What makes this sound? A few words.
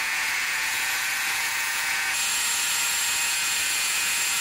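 rotary tool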